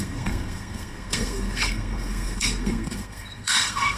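Metal spoon scraping and knocking against a wok as sesame seeds are stirred while dry-roasting with no oil: a few light scrapes, then one sharp knock near the end.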